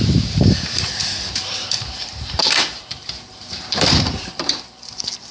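A door being opened and shut: a few thuds and two sharp knocks.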